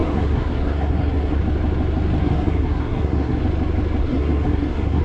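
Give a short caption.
Vehicle engines idling in stopped traffic: a steady low rumble with a constant hum above it.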